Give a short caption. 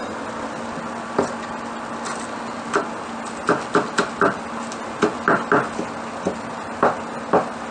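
Kitchenware being handled.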